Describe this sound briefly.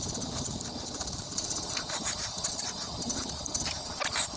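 Razor scraper scraping old gasket material off the carburetor mounting flange of a Briggs & Stratton 8 HP engine: faint, quick, irregular scratches and small clicks.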